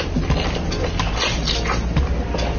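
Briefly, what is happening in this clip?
A person slurping and chewing instant noodles: a run of irregular wet smacks and sucks.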